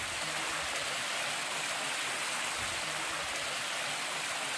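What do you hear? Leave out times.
Waterfall spilling down a rock face.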